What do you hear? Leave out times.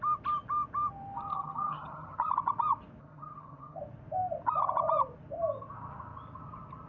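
Zebra dove (perkutut) cooing.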